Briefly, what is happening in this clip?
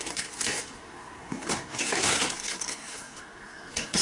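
Knife and hands cutting and tearing a crusty baked pide on a plate, in a string of sharp clicks, knocks and crust crackles.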